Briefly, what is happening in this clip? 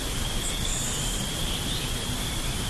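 A faint, steady high-pitched trill.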